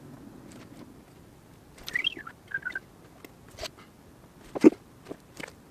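Pen tracing on masking tape over a plastic welding helmet, with faint squeaks and small handling clicks, while the helmet is held and turned. A sharp knock about four and a half seconds in is the loudest sound.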